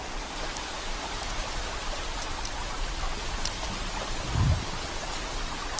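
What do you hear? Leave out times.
Steady hiss of running water.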